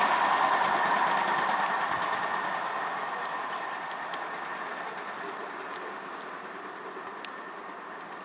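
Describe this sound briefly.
Electric multiple-unit passenger train running through the station without stopping. A high ringing from the rails comes first as the train approaches.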